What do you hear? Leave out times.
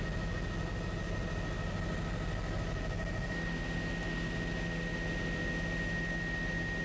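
Helicopter engine and rotor noise heard from inside the cabin in flight: a steady drone with a constant high whine.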